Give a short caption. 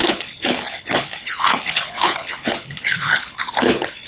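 A person biting and chewing a block of green-coloured ice, with a run of crackling crunches as the ice breaks between the teeth.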